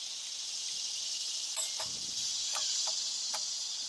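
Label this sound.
hand tools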